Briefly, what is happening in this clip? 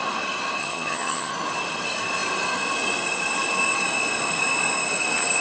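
R160B subway train pulling into the station: the cars rumble along the rails with a steady high-pitched wheel and brake squeal, growing a little louder as the train draws alongside.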